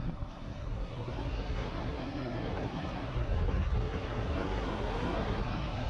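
Surf breaking and washing up a sandy beach, with wind buffeting the microphone.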